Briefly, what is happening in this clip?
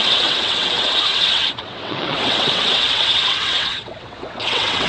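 A fishing reel being cranked to retrieve the line after a long cast.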